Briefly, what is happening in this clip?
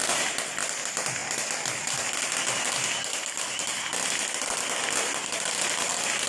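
Firecrackers going off in a fast, unbroken rattle of pops, with crowd voices beneath.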